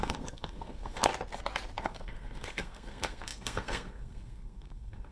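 Plastic bag crinkling and rustling as it is handled, a dense run of small crackles for about four seconds that then thins out.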